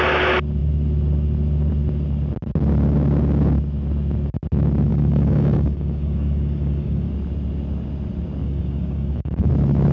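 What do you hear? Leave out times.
A Cessna 152's four-cylinder Lycoming O-235 engine and propeller droning at a steady pitch in cruise flight, heard from inside the cockpit. A louder rushing hiss comes and goes several times over it.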